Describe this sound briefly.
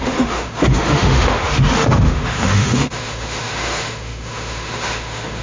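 Plastic bubble wrap crinkling and a cardboard box being handled while plastic-wrapped jars are unpacked, with several thumps.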